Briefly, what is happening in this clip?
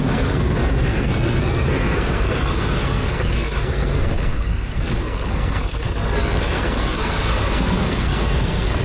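Steady low rumble of sea surf and wind.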